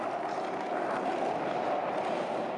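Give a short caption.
Skateboard wheels rolling steadily over a rough tunnel floor, a continuous grinding rumble.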